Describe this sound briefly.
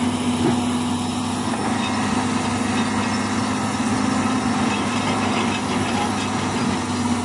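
Doosan 500 LC-V hydraulic excavator's diesel engine running steadily under working load, with occasional knocks and clatter of rock against the steel bucket as it digs.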